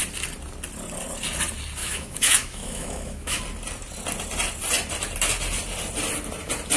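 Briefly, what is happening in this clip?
Irregular rustling and crinkling of crumpled paper bedding in a cardboard box as newborn kittens and their mother shift about on it, with a few sharper crackles.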